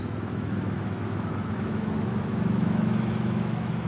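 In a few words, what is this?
engine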